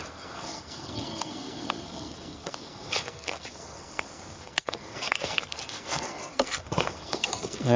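Foam packing padding being pulled and rubbed off an e-bike's frame and handlebars, a steady scraping and rustling with scattered sharp clicks, the strongest about four and a half seconds in.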